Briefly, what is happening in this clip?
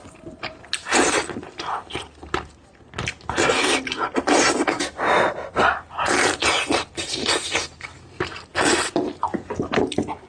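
Close-up eating sounds: a person biting and chewing meat from a spiced sheep's head, with many irregular sharp clicks and short bursts of chewing.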